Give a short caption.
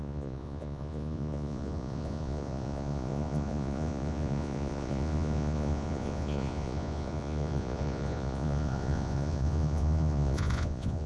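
Steady engine hum and road noise of a moving car, heard from inside its cabin.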